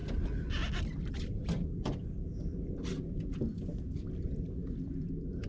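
Steady low wind rumble on the microphone aboard an open boat, with scattered sharp knocks and clicks throughout.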